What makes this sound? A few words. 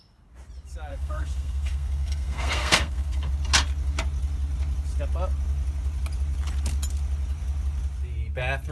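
RV step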